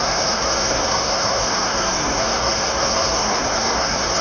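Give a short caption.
River rapids rushing steadily: broad whitewater noise from water pouring over rocks.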